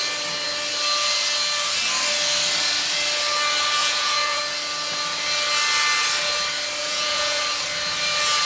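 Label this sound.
paint sprayer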